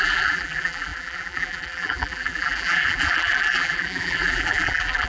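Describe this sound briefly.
Skis hissing and scraping over packed snow, swelling and easing with each turn, with wind noise on the microphone.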